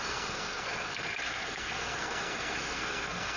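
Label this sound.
steam locomotive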